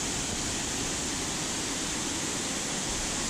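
Waterfall: falling water rushing steadily and evenly.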